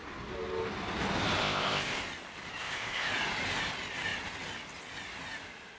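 Passenger train of stainless-steel coaches passing at speed on the Northeast Corridor: a swelling rush of wheels on rail with falling whines, loudest through the middle and fading near the end. A thin high whistle slides down about four and a half seconds in.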